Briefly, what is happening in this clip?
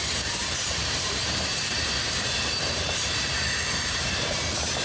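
CSX freight train's covered hoppers and boxcars rolling past at close range: a steady rumble and clatter of steel wheels on rail with thin high wheel squeal.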